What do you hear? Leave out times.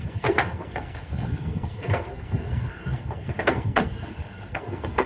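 Low rumble of wind buffeting the microphone on a boat deck, with a dozen or so sharp, irregular knocks and clatters.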